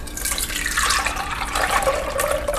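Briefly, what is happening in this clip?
Sweetened milk mixture poured from a glass measuring cup through a stainless steel mesh strainer into a bowl, splashing.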